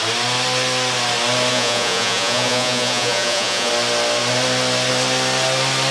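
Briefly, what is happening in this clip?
Petrol chainsaw cutting wood.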